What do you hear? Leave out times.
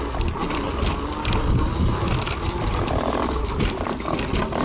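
Electric front power attachment on an off-road wheelchair driving over rough forest trail: a motor whine whose pitch rises and falls with speed, under a rumble of fat tyres and frequent knocks and rattles as the chair jolts over roots and bumps.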